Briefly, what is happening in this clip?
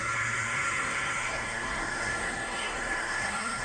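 Cordless electric pet clipper fitted with a 13 mm guard comb, running with a faint, steady buzz as it trims the fur on a small dog's ear.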